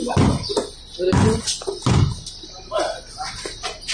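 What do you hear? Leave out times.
A basketball bouncing on a hard concrete court, about six thuds at uneven intervals.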